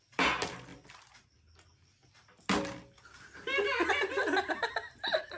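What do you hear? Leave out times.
Partly filled plastic soft-drink bottle being flipped and landing on a glass tabletop.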